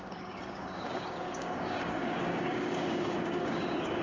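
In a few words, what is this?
boat motor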